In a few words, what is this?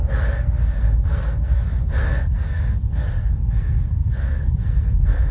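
breathing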